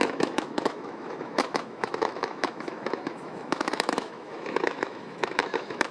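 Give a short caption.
Fireworks display going off.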